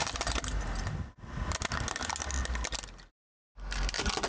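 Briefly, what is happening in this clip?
A car tyre rolling slowly over plastic cups of soft red and green gel, the thin plastic cracking and crunching in a dense crackle over a low drone from the tyre. It comes in three takes, each broken off by a sudden silent cut.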